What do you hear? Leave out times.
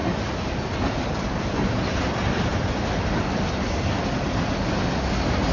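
Freight train's hopper and tank cars rolling past close by: steel wheels clacking over rail joints with a steady rumble.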